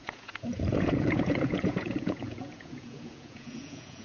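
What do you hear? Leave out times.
Scuba diver breathing through a regulator underwater: a short high hiss on each inhale.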